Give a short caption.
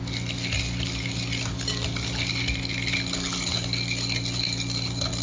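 Wire balloon whisk beating instant coffee, sugar and hot water in a glass bowl, the wires clinking and scraping quickly against the glass.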